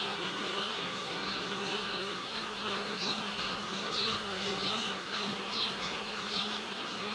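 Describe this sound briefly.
Honeybees buzzing steadily at the hive entrances, many bees flying in and out. Frequent short high-pitched sounds come and go over the buzz.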